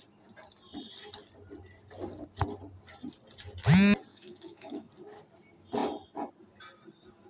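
Hand squishing and kneading a spiced paste mixture in a steel bowl, with soft intermittent scrapes against the bowl. About three and a half seconds in, one loud, short cry with a bending pitch cuts over it.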